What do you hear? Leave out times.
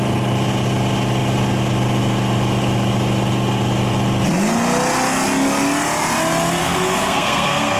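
Drag-race cars, a Fox-body Mustang 5.0 among them, idling at the starting line.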